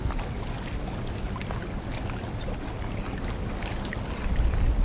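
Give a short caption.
Wind buffeting a body-worn camera microphone with a low, uneven rumble while a fish is played on a light spinning rod.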